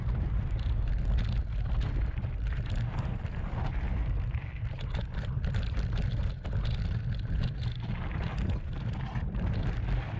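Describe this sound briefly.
Mountain bike ridden fast downhill over gravel and bare rock, heard from a handlebar-mounted action camera: steady wind rumble on the microphone, tyres crunching over stones, and the bike rattling with frequent sharp knocks.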